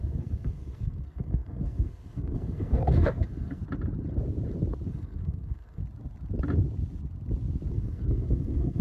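Low, fluctuating rumble of wind and road noise inside a car, with wind buffeting the microphone and a few brief rustles. It cuts off suddenly near the end.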